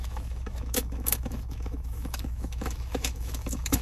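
Gloved fingers picking at and peeling packing tape off a small cardboard box, making irregular small clicks and crackles over a steady low hum.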